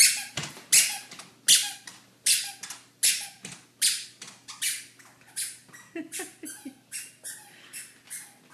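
Toddler's squeaky shoes squeaking with every step, a high chirp about every three-quarters of a second, growing fainter as the child walks away.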